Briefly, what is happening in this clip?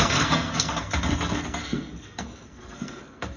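A run of thumps and taps with scuffing, rustling noise.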